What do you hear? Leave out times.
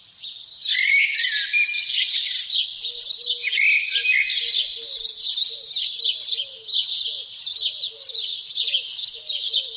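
Small birds chirping over a steady hiss of rain on the street.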